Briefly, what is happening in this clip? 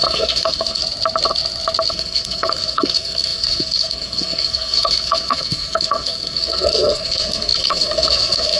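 Underwater ambience heard through a camera housing on a speargun.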